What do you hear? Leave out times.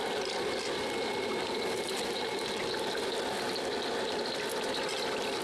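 Fried rice being stir-fried in a wok: a metal spatula clattering and scraping rapidly against the wok over a steady rushing noise.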